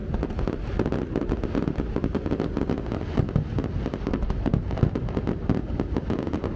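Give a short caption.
A fireworks display going off in a dense, unbroken barrage of bangs and crackles, with no let-up.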